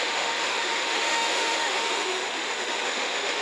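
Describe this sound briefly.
A three-car KiHa 40-series diesel railcar train (KiHa 40 and KiHa 47 cars) pulls away from the platform and runs past, its diesel engines working under power.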